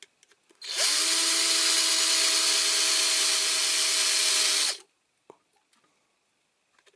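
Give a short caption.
Cordless drill drilling out a rivet in a die-cast toy's base plate, in five separate runs: two short ones.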